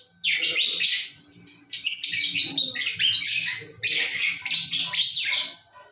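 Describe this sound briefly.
Lovebirds chattering in long, shrill runs of rapid chirps and screeches.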